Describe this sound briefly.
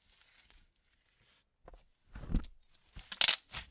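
Thick white slime squished, poked and folded by fingers, giving irregular runs of short crackling pops and squelches, with brief pauses.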